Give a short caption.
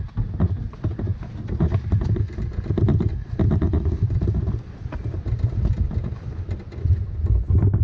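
Rumbling handling noise and uneven thudding footsteps of a canoe being carried on a portage trail, picked up by a camera mounted on the canoe's hull.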